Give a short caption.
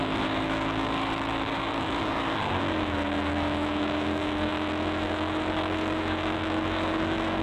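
Single-cylinder engine of an XY250STXE quad running under way at a steady pace over a loud rushing noise.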